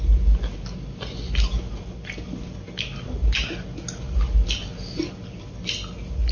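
A person chewing food close to the microphone, with soft, irregular crunching clicks and mouth smacks about two or three times a second.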